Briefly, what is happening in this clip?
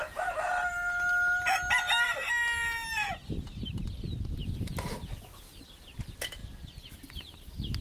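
A rooster crowing repeatedly, with some clucking.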